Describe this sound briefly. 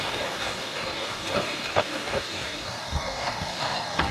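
Tile conveyor running with a steady mechanical hiss while flat concrete shake roof tiles are pulled off it and stacked.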